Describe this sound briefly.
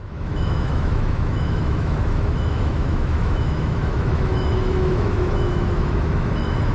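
Steady in-cabin drone of a Kia Sonet's 1.5-litre four-cylinder diesel and its tyres at expressway speed.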